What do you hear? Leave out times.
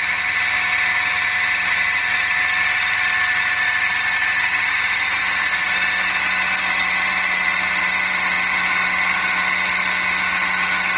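Crankshaft balancing machine spinning a BMW R100GS airhead boxer crankshaft on its belt drive to measure the crank's imbalance: a steady high-pitched mechanical whine with a low hum beneath.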